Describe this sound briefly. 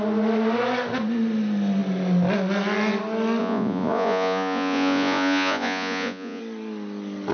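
Race car engines at full throttle on a hillclimb course. The pitch climbs and drops sharply again and again as the cars shift quickly through the gears.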